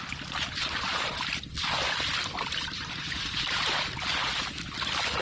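Shallow muddy water sloshing and splashing in repeated swishes, about one a second, as someone wades or scoops by hand in a flooded rice field.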